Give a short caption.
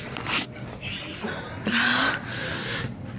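Breathy exhales and sniffs from a boy.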